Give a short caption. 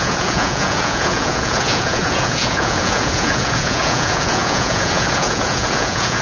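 Hailstorm: hail and heavy rain pelting down in a steady, loud rush.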